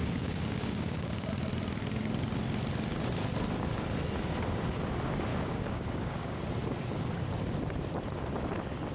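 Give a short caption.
Wind buffeting the microphone over the steady running of small motor scooters, heard from one scooter riding along in a pack of them.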